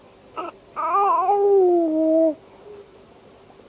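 A baby vocalizing: a brief sound, then one drawn-out whiny cry about a second and a half long that drops slightly in pitch.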